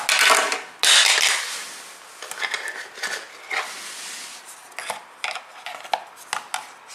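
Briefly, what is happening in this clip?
Small plastic clicks and taps from a camcorder's flip-out LCD assembly being handled and taken apart by hand.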